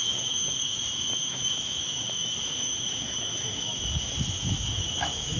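Steady chorus of forest insects, several high drones held at even pitch. A few low rumbles come in over it near the end.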